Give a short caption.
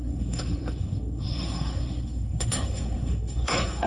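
A table knife clicking against ceramic plates a few times as a slice of cake is lifted onto a small plate.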